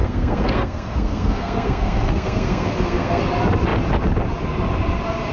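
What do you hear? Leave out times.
Electric commuter train pulling into the platform and slowing, with a steady rumble and a faint whine from its running gear.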